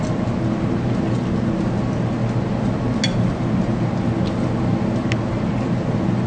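A steady low hum runs under the whole stretch, with a few faint short clicks of eating: chopsticks and chewing.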